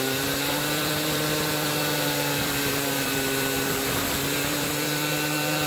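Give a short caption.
Two-stroke gas-powered concrete cut-off saw running at high speed while cutting through a concrete slab.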